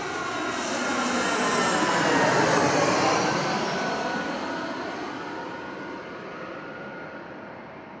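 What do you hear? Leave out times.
Twin-engine jet airliner passing low overhead with its landing gear down.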